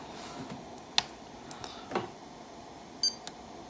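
A few faint clicks, then a short high-pitched key beep from an iCharger 4010 Duo battery charger near the end as its TAB/SYS button is pressed.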